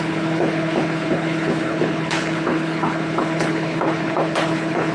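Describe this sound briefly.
Microwave oven running with a steady electrical hum, with small irregular clicks and ticks over it.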